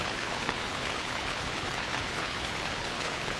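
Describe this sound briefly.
Steady hiss of an old film soundtrack between lines of narration, with no other distinct sound.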